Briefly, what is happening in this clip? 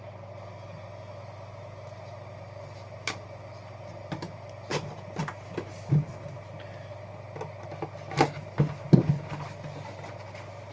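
Handling noise on a tabletop: sharp clicks and knocks from hard plastic card holders and a card box being handled and opened.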